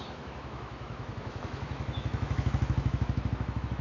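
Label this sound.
vehicle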